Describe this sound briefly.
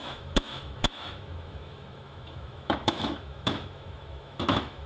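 A mallet striking a seal installer to drive a new seal into a CD4E transaxle case.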